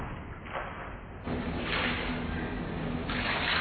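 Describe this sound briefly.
Water running into a stainless-steel basin and splashing as cut pieces of snakehead fish are washed in it.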